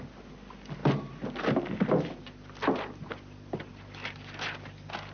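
A thick telephone directory set down on a counter with a thunk, then handled and its pages flipped in a string of short, irregular knocks and rustles.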